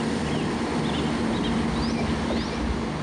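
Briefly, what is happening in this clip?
Diesel train engine running steadily.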